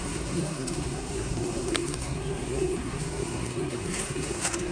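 Steady cabin noise inside an Airbus airliner on the ground: a low rumble with a constant two-note hum, and a few faint clicks near the end.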